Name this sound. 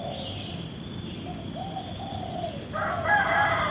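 rooster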